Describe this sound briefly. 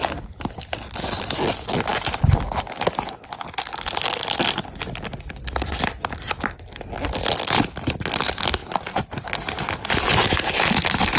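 Clear cellophane wrap on a perfume box being torn and crinkled off by hand.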